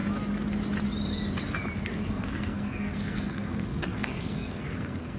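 Garden birds chirping and singing, short phrases that glide down in pitch, over a steady low hum.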